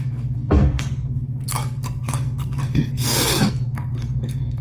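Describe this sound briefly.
A person crunching and chewing freshly fried, seasoned tortilla chips, with repeated irregular crisp crunches over a steady low hum.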